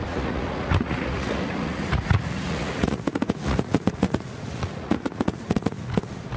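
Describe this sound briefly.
Aerial firework shells bursting in a rapid-fire barrage.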